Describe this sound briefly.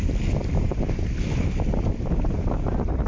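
Steady wind buffeting the microphone with water rushing and splashing along the hull of an inflatable rescue boat moving through fast-flowing floodwater.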